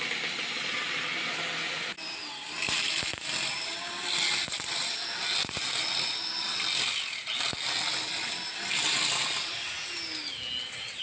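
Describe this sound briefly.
Gas string trimmer (brush cutter) cutting grass.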